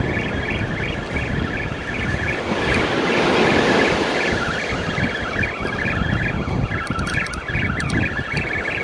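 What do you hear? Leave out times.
Small surf waves breaking and washing up the sand, with wind buffeting the microphone.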